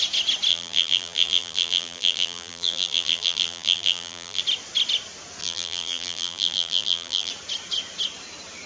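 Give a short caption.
Collared kingfisher calling.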